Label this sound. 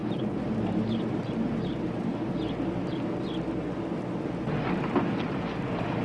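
ambience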